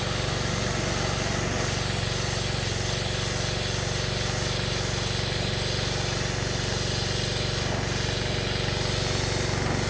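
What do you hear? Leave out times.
Pressure washer running steadily, its lance blasting a hissing jet of water against a metal road sign over the constant hum of the machine's motor.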